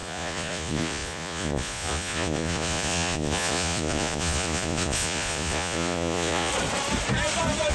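Wind buffeting the microphone over the rush and slap of water against a boat's hull on choppy water, an uneven low rumble broken by short splashes.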